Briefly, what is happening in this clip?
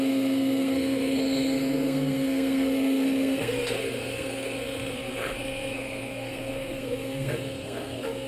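DeHoff 218 four-spindle gundrilling machine running: a steady hum and whine while the gun drills cut.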